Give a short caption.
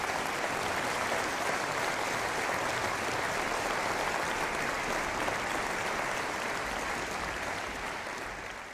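Concert-hall audience applauding steadily after an orchestral and vocal performance.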